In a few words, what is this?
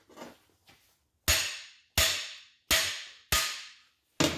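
hammer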